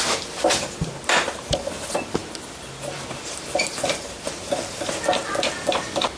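Scattered light knocks, taps and clicks of wooden jig parts being handled and adjusted on a table saw sled, with one sharper knock about a second in.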